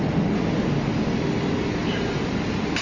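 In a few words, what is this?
factory machinery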